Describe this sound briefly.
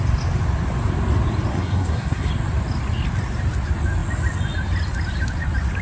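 Outdoor ambience.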